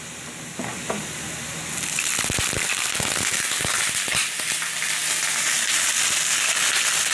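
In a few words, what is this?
frying food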